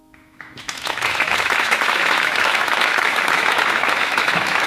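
Audience applauding: a few scattered claps about half a second in, swelling within a second into steady, dense clapping.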